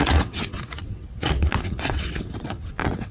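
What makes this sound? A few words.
paper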